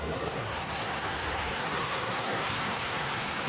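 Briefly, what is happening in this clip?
Race traffic passing on a cobbled road: a peloton of racing bicycles rattling over the cobbles together with the engines of escort motorbikes and team cars, a steady loud rush.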